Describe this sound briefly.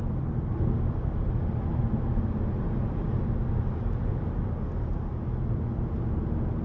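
VW Golf 7 1.5 TSI Evo's turbocharged four-cylinder petrol engine, heard inside the cabin, pulling away through the gears.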